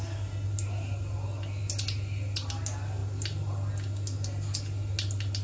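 Whole spices and a bay leaf crackling in hot oil in an iron kadai, with irregular sharp pops and spits over a steady low hum.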